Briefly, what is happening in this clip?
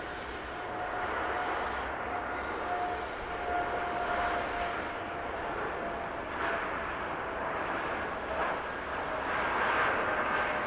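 Boeing 787-9 airliner's twin turbofan engines at takeoff thrust through the takeoff roll and lift-off: steady jet noise with a whine that slowly falls in pitch as the aircraft passes.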